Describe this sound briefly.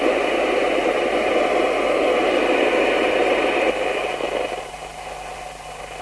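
Hiss and static from a Maxcom 30E FM CB radio's receiver, playing through its speaker between transmissions.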